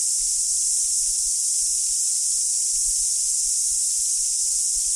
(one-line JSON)
{"title": "Te Mata, Waikato, New Zealand - Cicadas in the Coromandel Forest Park", "date": "2021-01-26 16:14:00", "description": "Surrounded by cicadas between Te Mata and the Coromandel Forest Park.\nRecorded in stereo with two LOM Usi Pro.", "latitude": "-36.94", "longitude": "175.57", "altitude": "350", "timezone": "Pacific/Auckland"}